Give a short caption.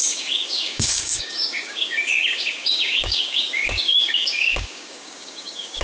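Birds chirping and twittering.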